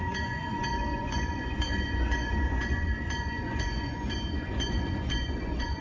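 Diesel locomotive passing close: a bell rings in even strokes about twice a second over the low rumble of the engine, with a steady high tone underneath.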